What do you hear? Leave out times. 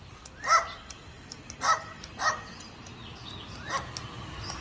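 Ground woodpecker pecking at tree bark while feeding: a scatter of light taps over a low steady hum.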